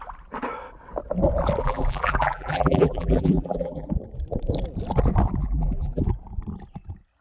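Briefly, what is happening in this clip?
River water sloshing and splashing around people wading in it, over a low rumble on the microphone.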